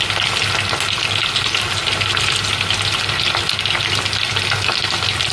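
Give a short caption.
Minced-chicken toast squares (khanom pang na gai) deep-frying in hot oil in a steel pot, with a dense, steady crackle and sizzle full of small pops. A low steady hum runs underneath.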